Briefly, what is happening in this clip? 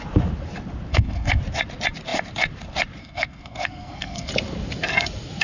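A dull thump.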